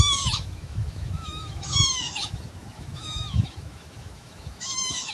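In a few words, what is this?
lapwing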